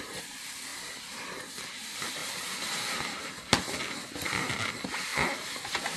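Claws scratching and rubbing at a rubber balloon, with a sharp tap about three and a half seconds in and a run of quick scrapes and squeaks after it.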